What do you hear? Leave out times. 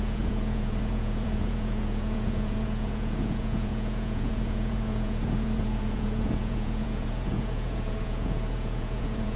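Steady hiss with a low, even hum: the background noise of an old recording between verses of a Quran recitation.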